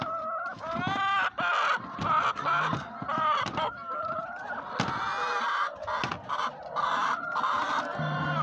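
A flock of laying hens clucking and calling over one another, with several drawn-out calls and a few sharp knocks from plastic nest-box grating being handled.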